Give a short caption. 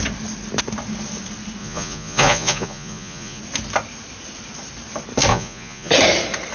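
A little bell worked by pulling its striped rope sally, giving a few short, sharp clacks and knocks rather than a long ring.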